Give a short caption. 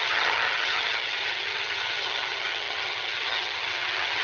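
Airbus A330 turbofan jet engines running during a ground engine test: a steady roar with a faint tone that slowly falls in pitch.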